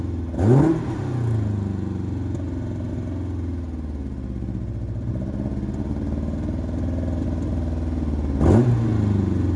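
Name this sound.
car engine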